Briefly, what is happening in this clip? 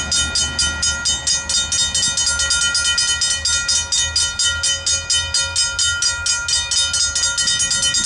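Griswold mechanical level-crossing bells start up suddenly and ring on with rapid, even strokes, the crossing's warning that a train is approaching.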